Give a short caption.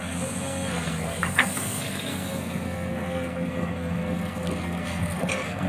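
XCMG XE215C hydraulic excavator's diesel engine running steadily with a steady whine, while its steel bucket digs into and dumps gravel, giving several bursts of rattling, scraping stones.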